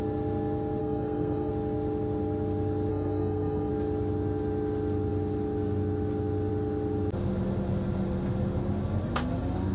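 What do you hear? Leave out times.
Diesel railcar engine running under power, heard from inside the passenger compartment.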